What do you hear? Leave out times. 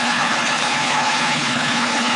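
BTU/RTC PV-609 solar furnace running.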